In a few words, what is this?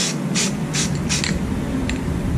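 spray paint can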